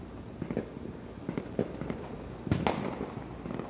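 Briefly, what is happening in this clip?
Fireworks going off.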